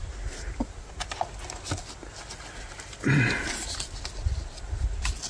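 Scattered small clicks and knocks from hands working among an outboard motor's hoses and wiring harness, with one louder thump about three seconds in.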